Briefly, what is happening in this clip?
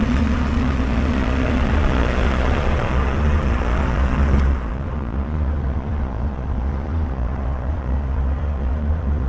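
Semi truck's diesel engine running as the truck rolls slowly, a steady deep drone with a strong hum.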